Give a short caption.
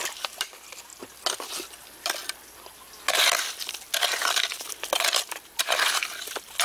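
Small hand hoe chopping and scraping into damp soil and stones.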